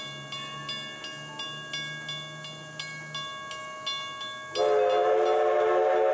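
Railroad crossing bell dinging steadily, about three strikes a second. Near five seconds in, steam locomotive No. 11's whistle opens up, a loud chord of several tones that drowns out the bell, blown for the grade crossing.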